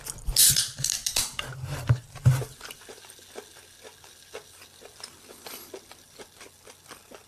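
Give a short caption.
A person chewing a very chewy mouthful of food with the mouth closed.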